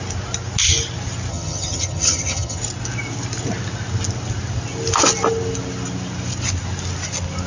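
Hand pruning shears snipping at a Dracaena: one sharp snip about half a second in, then two quick snips close together about five seconds in.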